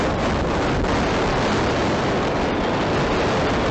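Thunderstorm wind buffeting the nest camera's microphone: a steady, even rushing noise.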